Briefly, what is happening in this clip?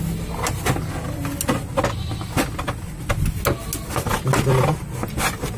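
Irregular metallic clicks and clanks from tools and parts being worked loose in a truck's engine bay while the radiator is removed, over a low steady hum.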